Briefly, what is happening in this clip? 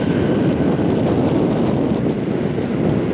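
Jet airliner's engines rumbling steadily as it rolls along the runway, with a faint high whine drifting slightly down in pitch; wind buffets the microphone.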